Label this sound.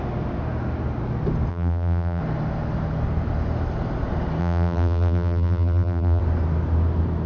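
engine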